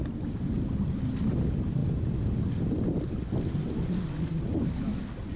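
Steady low wind rumble buffeting the microphone out on open river water, with the sound of the water moving around the boat underneath.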